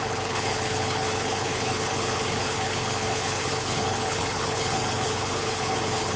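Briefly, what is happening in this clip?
Small engine-driven machine of a pressure-washing rig running steadily at constant speed, a level drone with a steady hum, while chemical pre-treatment is sprayed through a fan-tip chemical gun.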